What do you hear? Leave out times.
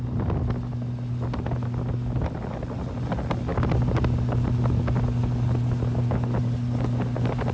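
Speedboat's inboard engine running at a steady speed underway, a constant drone that holds its pitch.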